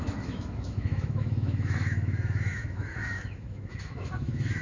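A handful of short, harsh animal calls, repeated at uneven gaps of under a second, beginning about two seconds in, over a low steady rumble.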